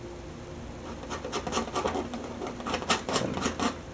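A steel palette knife scraping and tapping as it picks up thick oil paint and dabs and drags it onto the canvas. An irregular run of small scrapes and clicks starts about a second in, with a few sharper taps near the end.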